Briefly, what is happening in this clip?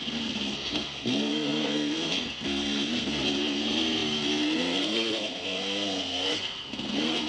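KTM 250 EXC two-stroke enduro motorcycle engine heard on board, its revs rising and falling constantly as the rider works the throttle and gears, with brief dips where the throttle closes. A steady high hiss runs under the engine.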